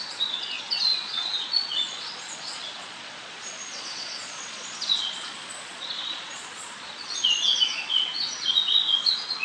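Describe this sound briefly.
Songbirds singing in spring woodland.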